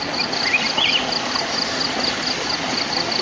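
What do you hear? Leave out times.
Shallow stream water running steadily.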